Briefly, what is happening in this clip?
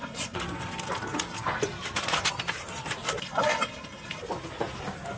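Food preparation: a knife tapping on a wooden cutting board and utensils clicking against plates, as irregular sharp clicks and taps.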